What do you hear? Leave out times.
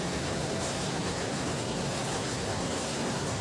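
A person biting and chewing a peeled raw wild sugarcane stalk, with a few faint crunches scattered through, over a steady even rushing noise.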